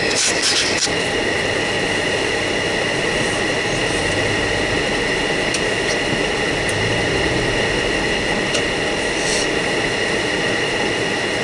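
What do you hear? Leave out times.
Steady low cabin noise of a car driving on snow-packed road: engine and tyre hum.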